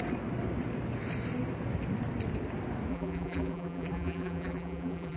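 Shopping mall ambience: a steady low background noise with many light, irregular ticks, about three a second.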